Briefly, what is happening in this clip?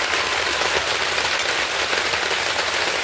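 Small fish frying in hot oil in an iron wok: a steady sizzle and crackle.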